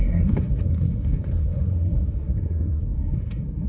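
Low, steady rumble of a car's engine and road noise heard inside the cabin while driving slowly, easing slightly in the second half. It is really loud, which the driver puts down to a door that may not be fully shut.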